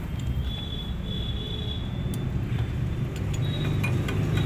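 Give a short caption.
Metal clinks and ticks of a 19 mm socket wrench working the clutch hub nut on a Bajaj Boxer motorcycle's clutch as the nut is tightened, with two brief high squeaks, over a steady low rumble.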